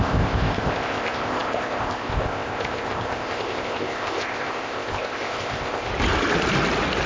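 Small sea waves washing over a rocky shore, with wind buffeting the microphone. The wash grows louder about two-thirds of the way in.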